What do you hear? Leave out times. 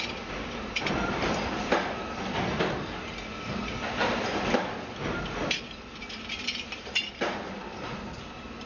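Bench drill presses running while metal drawer-pull blanks are drilled, giving a steady machine hum. Frequent metallic clinks and knocks sound throughout as the metal parts are handled and tossed into the baskets.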